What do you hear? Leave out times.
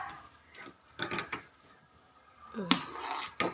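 Steel spatula scraping and knocking against the sides of an aluminium kadhai while stirring thick, ghee-rich semolina halwa, in irregular clinks and scrapes.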